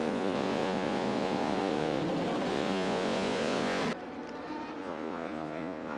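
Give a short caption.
Grand Prix racing motorcycles' engines revving as a pack on the starting grid, their pitches rising and falling over each other.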